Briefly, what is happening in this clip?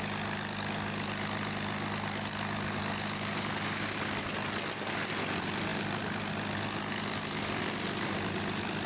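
Packard Merlin V-12 engines of P-51 Mustang fighters idling steadily on the ground, propellers turning.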